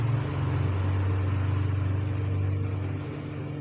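A low, steady motor-like rumbling hum whose pitch steps down slightly about half a second in, with a faint steady tone above it.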